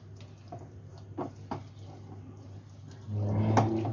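Silicone spatula stirring chicken and vegetables in a nonstick frying pan: a few soft scrapes and taps. About three seconds in, a louder steady low hum with overtones starts and carries on.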